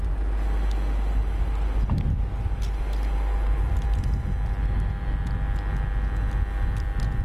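Electric commuter train, a Stadler FLIRT multiple unit, moving past on the track with a low rumble. From about three and a half seconds in, a steady electric whine of several pitches rises above the rumble.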